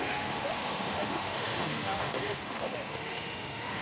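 Steady traffic noise with faint voices of people in the background.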